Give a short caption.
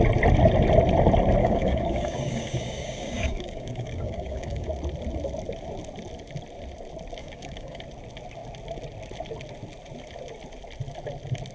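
A scuba diver's exhaled breath bubbling out of the regulator, heard underwater.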